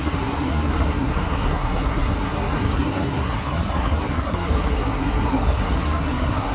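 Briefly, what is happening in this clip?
Iarnród Éireann 22000 Class diesel railcar running with a steady low engine hum and a constant drone.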